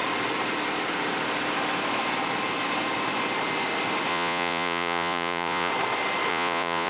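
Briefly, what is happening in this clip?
7¼ inch gauge miniature GP40-outline locomotive running steadily as it hauls the train along.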